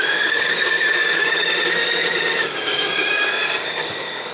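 Electric drivetrain of a 1/10 JDModel F150 Desert Runner RC truck, a brushed motor through a planetary gearbox, whining steadily as the truck drives. The pitch edges up, shifts about two and a half seconds in, and the whine fades near the end.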